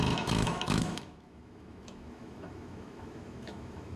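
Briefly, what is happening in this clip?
Pneumatic air hammer with a pointed tip hammering on a worn spindle bushing inside the cast front spindle tube of a 1970 Minneapolis Moline U302, run in stop-start bursts to get under the bushing's edge and peel it out.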